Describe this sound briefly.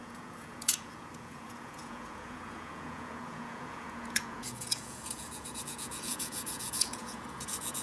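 A knife blade scrapes a small die-cast toy part in runs of quick rasping strokes, with a few light clicks.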